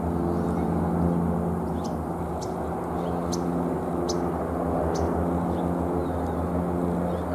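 Steady low mechanical hum made of several held pitches, with a handful of short high bird chirps between about one and a half and five and a half seconds in.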